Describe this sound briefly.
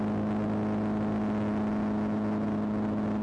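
Aerobatic biplane's piston engine and propeller running loud and steady through an aerobatic sequence.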